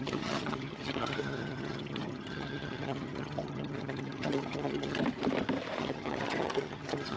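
Scattered clicks, knocks and rustling as a mud crab with a caught flipper is worked free of a crab pot's mesh, over a steady wash of water and boat noise. The knocks come thicker and louder from about four and a half seconds in.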